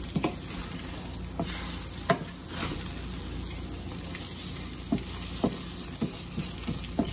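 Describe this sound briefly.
Duck eggs frying and sizzling in a pan.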